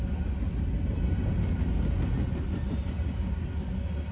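Freight train of open-top hopper cars rolling past: a loud, steady rumble of steel wheels on the rails with a clattering rattle from the cars.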